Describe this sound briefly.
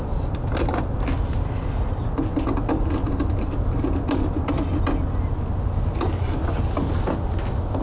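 Hands handling wires and pushing power-supply conductors into the terminals of a solar monitoring unit's wiring enclosure: irregular light clicks and small rustling noises over a low steady hum.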